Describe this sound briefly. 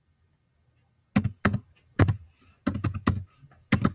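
Typing on a keyboard.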